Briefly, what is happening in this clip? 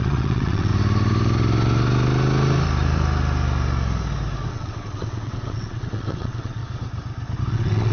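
Triumph Street Twin 900's parallel-twin engine being ridden.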